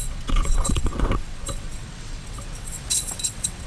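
Small metal clinking and jingling from a cat's wand toy, whose string carries a metal fitting, as the toy is jiggled and the cat grabs at it, mixed with rustling handling noise. The rustling is loudest in the first second or so; a few brighter clinks come near the end.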